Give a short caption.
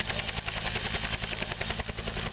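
Agusta Bell AB212 twin-turbine helicopter hovering overhead: a loud, rapid, even beat from its two-bladed main rotor over a steady turbine and gearbox hum.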